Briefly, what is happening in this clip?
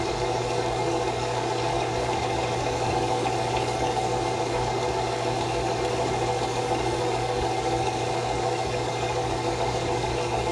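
Drill press running steadily, spinning a homemade suede-covered wooden burnishing wheel with the edge of a leather belt held against it to burnish wax into the edge; an even, unchanging motor hum.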